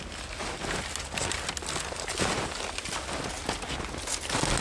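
Dry branches and twigs crackling and snapping as they are handled and broken off for firewood, in a string of sharp irregular cracks. Footsteps crunching in snow join near the end.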